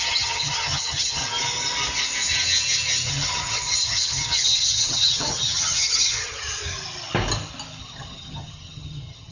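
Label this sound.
angle grinder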